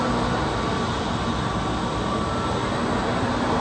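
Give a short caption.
Commercial airliner's engines running.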